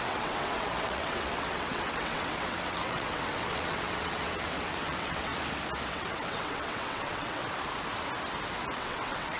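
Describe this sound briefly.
Steady outdoor rushing noise with scattered short, high, falling chirps over it and an uneven low rumble now and then.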